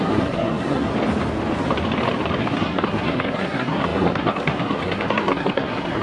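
A fireworks barrage fired from a skyscraper: a dense, unbroken crackle of countless small bursts over a low rumble, steady in loudness.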